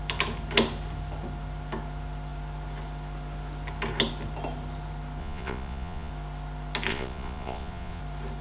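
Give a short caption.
Socket ratchet wrench clicking in short scattered bursts as it backs off the castellated nut on a tractor front wheel hub, easing the preload on the hub's bearings.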